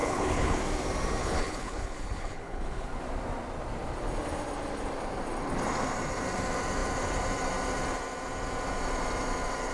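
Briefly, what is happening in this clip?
Electric motor whine from a Talaria Sting electric dirt bike under way, its pitch climbing and dropping several times as the bike speeds up and slows. A steady low rumble of wind on the microphone runs beneath it.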